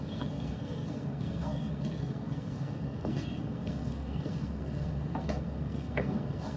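Paneer masala frying gently in a nonstick kadai as it is stirred and mixed by hand: a soft sizzle with a few light clicks, over a steady low hum.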